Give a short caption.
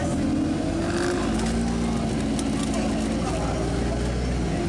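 A bus engine running as the bus pulls away and drives on.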